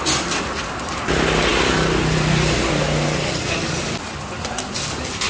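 Street-side flat-top griddle cooking with a few light metal spatula clicks. A low, pitched drone swells in about a second in and fades after a couple of seconds.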